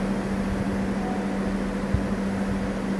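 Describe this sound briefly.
Two coupled NS DM90 diesel multiple units idling at the platform: a steady drone with one strong, constant low hum and fainter steady tones above it.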